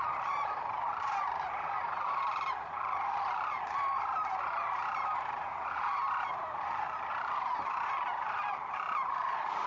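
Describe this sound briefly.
A large flock of sandhill cranes calling all at once, a dense, unbroken chorus of overlapping calls.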